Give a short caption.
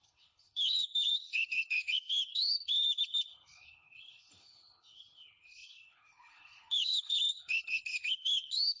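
Oriental magpie-robin (kacer) singing.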